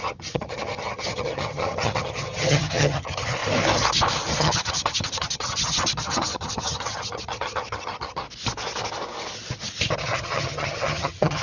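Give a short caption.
Copic alcohol marker rubbing and scratching across paper in many quick, sped-up shading strokes, broken by a few sudden short gaps.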